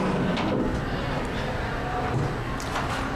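Sliding doors of an Otis Series 2 hydraulic elevator closing, with a burst of rumble as they shut right at the start. A steady noise follows in the small cab.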